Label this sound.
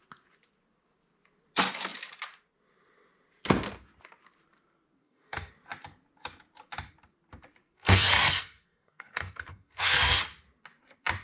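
cordless drill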